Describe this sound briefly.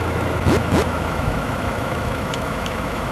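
Toyota Innova Reborn's four-cylinder turbodiesel engine idling, heard faintly from inside the cabin.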